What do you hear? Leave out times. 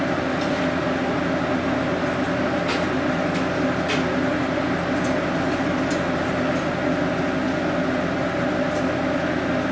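Steady interior hum inside an HB-E300 series diesel-hybrid railcar, with several steady droning tones from its machinery and ventilation. A few faint clicks and knocks sound from the car.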